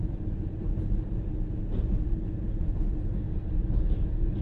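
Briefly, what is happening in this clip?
JR Hokkaido KiHa 40 diesel railcar running under way, heard from inside the passenger cabin: its original, non-direct-injection DMF15HSA engine drones steadily, with the transmission in converter stage, and the wheels click over short rail joints.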